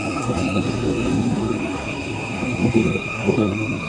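Electric hydraulic pump of a remote-controlled motorcycle trailer running with a steady high whine as it raises the trailer and bike off the ground; the whine sags slightly in pitch as it lifts.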